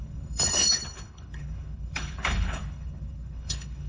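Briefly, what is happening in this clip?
A metal orthosis stirrup, a bending iron and a steel combination square being handled and knocked together.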